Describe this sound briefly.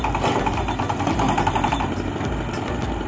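Chinese diesel engine of a home-built boat tractor running steadily as the tractor is driven up ramps onto a flatbed truck, swelling a few times as the revs rise under load.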